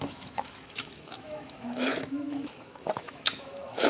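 Fingers squeezing and mixing rice with egg curry in a steel plate, making wet squelches and small clicks, then a handful eaten with a wet smack near the end.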